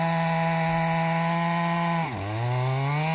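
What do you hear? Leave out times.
Chainsaw running quietly.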